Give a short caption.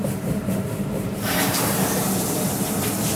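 Wooden rolling pin rolling chapati dough on a stainless-steel counter, with scattered light knocks, over a steady machine hum.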